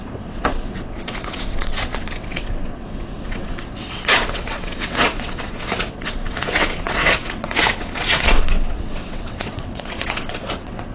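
Shiny foil wrapper of a Panini Elite basketball card pack being torn open and crinkled by hand. An irregular run of crinkles and tearing sounds, loudest in the middle and thinning out near the end.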